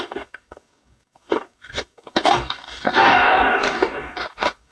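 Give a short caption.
Small handling noises from a black plastic SSD packaging tray.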